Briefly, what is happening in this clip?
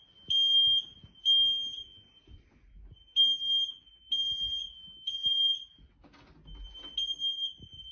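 Smoke alarm sounding its evacuation signal.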